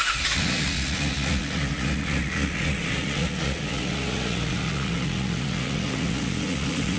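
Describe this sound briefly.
2007 Yamaha R6's 600 cc inline-four engine started on the electric starter.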